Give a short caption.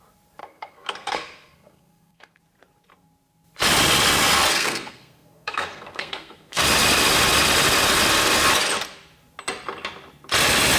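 Ridgid brushless impact driver hammering rapidly as it breaks loose heavily torqued nuts, 250 to 400 foot-pounds, through a 33 mm socket.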